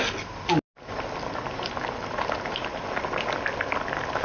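Thick pork blood and coconut milk stew simmering in a pot, the sauce popping with small bubbles in an irregular patter. Right at the start a metal ladle knocks sharply against the pot.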